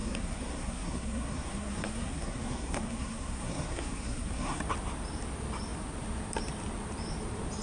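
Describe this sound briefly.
Folding knife whittling a wooden stick, a few short sharp clicks as the blade cuts.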